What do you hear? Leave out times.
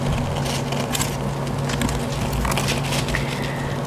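Soft rustling and scattered light clicks as a hairless rat scrabbles about in paper-pellet bedding and shredded paper, over a steady low hum.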